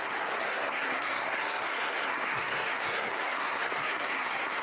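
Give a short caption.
Large audience applauding steadily and at length in a hall.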